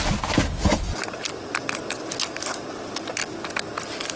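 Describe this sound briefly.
Books, folders and papers being handled and set into a fabric storage box: a run of light knocks, taps and paper rustles.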